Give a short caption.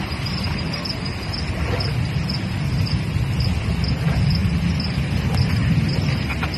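Insects chirping steadily in a fast, high, pulsing trill over a low, even background rumble, with a few brief bird chirps now and then.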